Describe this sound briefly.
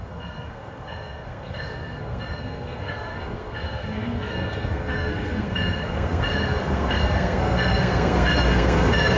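Amtrak Acela Express high-speed electric trainset pulling into a station.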